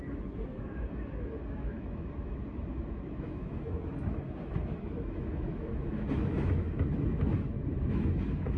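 Kawasaki R160B subway car running at speed, with a continuous rumble of wheels on rail. The rumble grows louder about halfway through and picks up a quick run of clicks and knocks from the track, as the express runs through a station without stopping.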